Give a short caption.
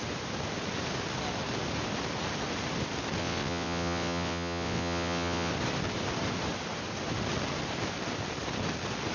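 Loud, steady hiss of recording noise, like the static of a clip-on microphone.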